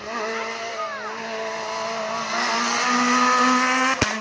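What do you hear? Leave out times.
Rally car engine coming round a hairpin and passing at speed, the revs rising and falling through the bend.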